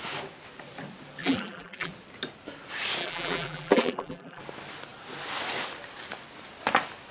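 Small metal engine parts, a piston and its wrist pin, handled by hand while the piston is fitted onto the connecting rod: scattered light clicks and knocks, with a few longer rustles in between.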